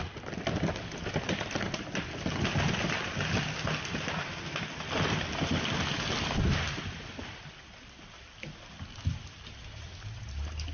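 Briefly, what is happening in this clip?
A large tree falling.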